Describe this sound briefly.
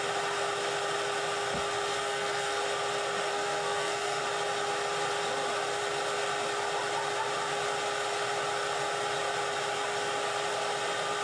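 Vacuum cleaner running steadily with a constant whine, sucking the air out of the plastic wrapping around a foam cushion to compress the foam.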